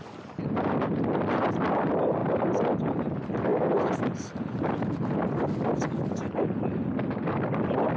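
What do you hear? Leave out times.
A bicycle rolling along a dirt and gravel track: tyre crunch and rumble mixed with wind buffeting the action-camera microphone.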